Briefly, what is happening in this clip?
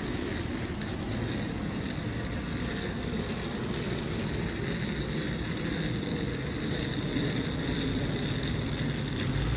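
Motor vehicles running in a parking lot.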